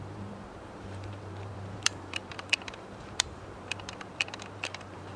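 Irregular sharp clicks and clacks of a Kel-Tec RFB bullpup rifle being handled as its action and magazine are worked after a failure to feed, with a round jammed inside. A low steady hum runs underneath.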